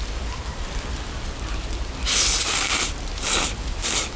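A person slurping ramen noodles: one long slurp starting about two seconds in, then two short ones.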